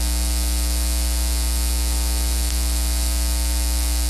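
Steady electrical mains hum with a buzzy ladder of overtones under a hiss, from videotape playback over a blank stretch of tape after the recording ends. There is one faint click near the middle.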